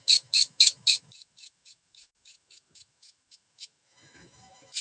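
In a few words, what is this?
pastel stick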